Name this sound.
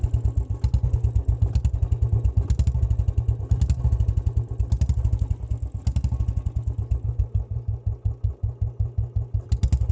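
motorcycle exhaust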